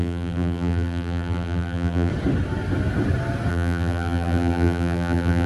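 JR East E231-series electric commuter train pulling out, its inverter-driven traction motors whining in a slowly rising pitch as it picks up speed, over the rumble of wheels on rail.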